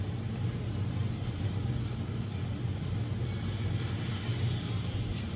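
Steady low hum and rumble of background noise, with a faint hiss above it, heard through an Instagram live stream's audio.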